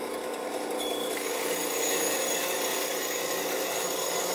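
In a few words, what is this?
band saw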